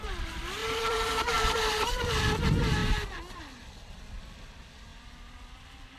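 Pro Boat River Jet 23 radio-controlled jet boat's brushless electric motor whining at speed on a 4S battery, its pitch dipping briefly about half a second in. The whine then falls away as the throttle eases off, stays faint for a few seconds, and rises again near the end.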